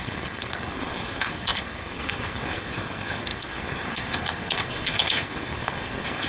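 Computer keyboard keystrokes: faint, scattered single clicks, then a quick run of several about four to five seconds in.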